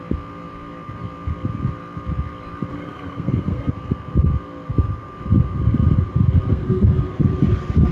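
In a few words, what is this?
thuds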